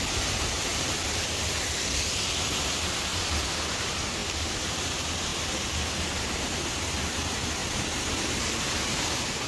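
Waterfall rushing steadily: an even, unbroken noise of falling water that cuts in and out abruptly.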